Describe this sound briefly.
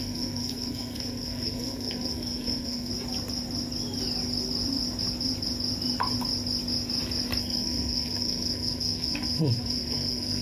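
Crickets chirping in a steady high trill, with scattered soft clicks and smacks from eating rice and fish by hand.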